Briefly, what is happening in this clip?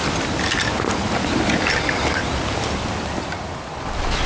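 Outdoor field ambience with scattered light rustles and clicks of people moving about and handling gear.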